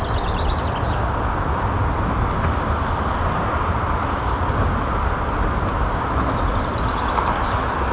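Steady low rumble of distant city traffic. A small bird sings a quick run of high notes falling in pitch twice: at the start and again about six and a half seconds in.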